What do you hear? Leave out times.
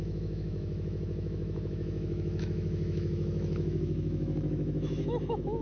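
2019 Subaru WRX STI's turbocharged 2.5-litre flat-four.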